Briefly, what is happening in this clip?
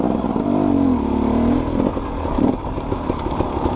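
Off-road dirt bike engine revving up and down repeatedly as it is ridden over rough single-track, with occasional knocks from the bike.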